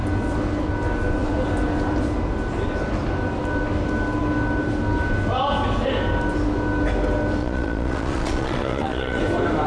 walking along the street into the subway station and following a mad guy who was stopping every once in a while and shouting at the top of his lungs towards unspecified direction. he got on the train and rode away but i could still see him shouting in the car, waving his hands and scaring the hell out of the other passengers.
Berlin, Germany, 30 May 2015, ~15:00